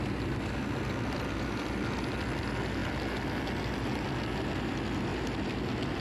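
HO-scale model freight train, headed by two diesel locomotives, running past on the layout's track: a steady low rumble of wheels and motors with faint light ticking.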